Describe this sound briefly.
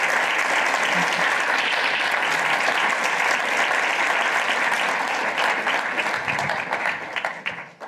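Audience applauding steadily.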